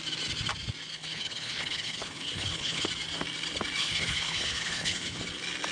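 Small toy RC truck's electric motor and gears running with a steady high whine that wavers a little in pitch as it drives, with scattered light clicks from the wheels on the pavement.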